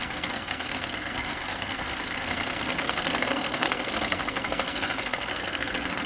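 Water boiling in a titanium cup over a homemade Super Cat alcohol stove: a steady, fast bubbling rattle along with the burner's flame.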